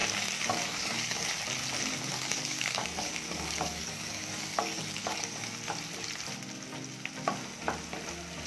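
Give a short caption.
Sliced onions sizzling in hot oil in a nonstick kadai, along with a tempering of mustard seeds, garlic, dried red chillies and curry leaves, while a wooden spatula stirs them.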